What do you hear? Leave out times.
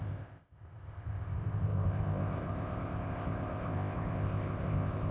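Claas Dominator 98 SL combine harvester running steadily while harvesting wheat, its heavy diesel engine giving a constant low hum.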